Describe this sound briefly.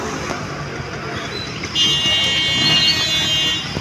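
Road traffic on a wet road: a steady hiss of vehicles and tyres.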